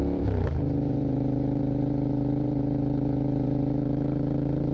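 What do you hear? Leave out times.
Motorcycle engine running at road speed, its note sinking and climbing again several times as the throttle is rolled off and reopened through gear changes.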